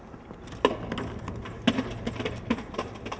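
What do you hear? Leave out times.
Scattered light knocks and scuffs from footsteps on stone stairs and a skateboard being handled and set down, at an irregular pace with pauses.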